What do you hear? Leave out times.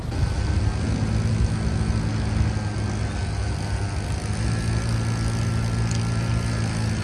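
A motor vehicle engine idling steadily.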